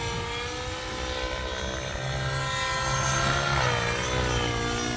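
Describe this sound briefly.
SAB Goblin Raw 700 Nitro radio-controlled helicopter in flight, its nitro engine and rotor running continuously with the pitch rising and falling as it manoeuvres.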